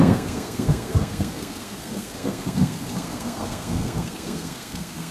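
Thunder rumbling over steady rain, loudest at the start and slowly fading away.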